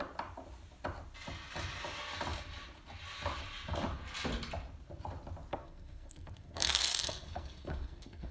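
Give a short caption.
A tapered wooden furniture leg being screwed by hand into an angled mounting plate: a run of small irregular clicks and scrapes as its threaded bolt turns.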